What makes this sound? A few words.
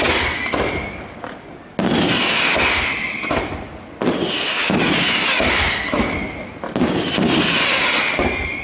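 fireworks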